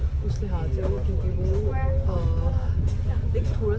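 Steady low rumble of a bus engine and road noise, heard from inside the passenger cabin, under a woman's talking.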